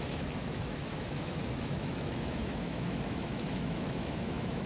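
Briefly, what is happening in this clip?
Heavy rain falling steadily in a thunderstorm, a dense even hiss with a few scattered sharp drop impacts.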